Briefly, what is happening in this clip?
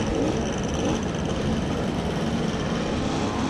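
A pack of small two-stroke mopeds riding together at low speed: many little engines buzzing at once in a steady, dense drone, heard from among the group.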